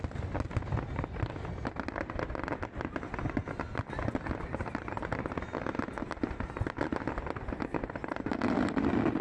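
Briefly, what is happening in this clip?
Aerial fireworks display: a dense, continuous run of crackling and popping bursts.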